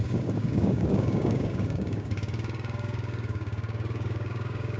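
Motorcycle engine running while riding along a dirt road, rough and noisy over the first couple of seconds, then settling into a steady even hum.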